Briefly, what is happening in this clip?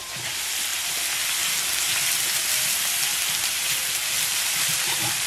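Garlic and chili bean paste sizzling in hot oil in a wok, stirred with a metal ladle that scrapes and knocks lightly against the pan.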